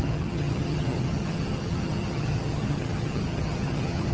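Steady low rumble of city street noise, with a car engine running nearby.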